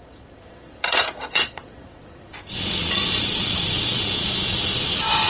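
A few sharp metallic clinks about a second in as the crosscut sled's aluminum fence and stop are handled. Then a table saw starts and runs with a steady high whine from about three seconds in, growing louder near the end.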